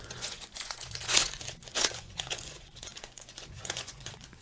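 Foil wrapper of a Panini Prizm football card pack being torn open and crinkled by hand: irregular crackling rustles, the loudest about one and two seconds in.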